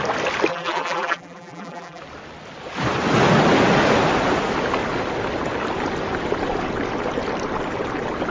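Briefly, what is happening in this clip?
Ocean surf: a steady rush of washing water with no distinct strokes.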